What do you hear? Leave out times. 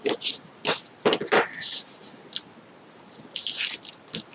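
Double-sided tape being pulled from its roll, torn and pressed onto card stock: a string of short, irregular crackling and scratching noises.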